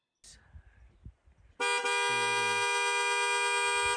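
Car horn sounding one steady two-note blast of about two and a half seconds, starting about two seconds in and cutting off sharply. A few soft knocks and rustles come before it.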